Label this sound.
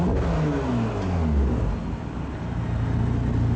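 car engine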